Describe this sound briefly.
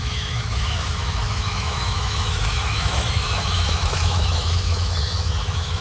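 Hobby Plus CR-18 1/18-scale RC crawler driving along a dirt trail: its small electric motor and gears whirring steadily, with the scrape and scattered clicks of tyres on dirt and stones.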